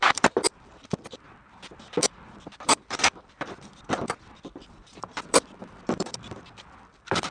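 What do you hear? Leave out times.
Wooden edge strips and metal bar clamps being set down and fitted around a clamped glue-up on a workbench: irregular sharp clacks and knocks of wood and clamp parts, a dozen or so spread out with short gaps.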